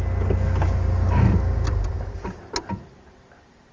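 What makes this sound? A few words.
vehicle engine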